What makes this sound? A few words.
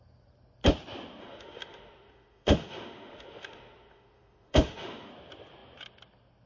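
rifle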